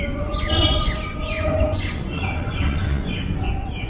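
Small birds chirping in the park trees, a rapid run of short, quick falling notes, several a second, over a low background rumble.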